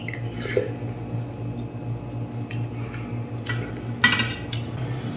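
Metal spoon and fork clinking and scraping against a stainless steel bowl of noodle soup: a few scattered clinks, the loudest about two-thirds of the way through.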